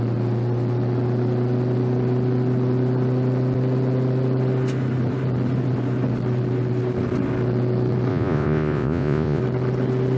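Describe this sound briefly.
Honda Civic ED6's D15B2 1.5-litre four-cylinder engine breathing through an R&D Thermal aftermarket exhaust, heard from inside the cabin while driving.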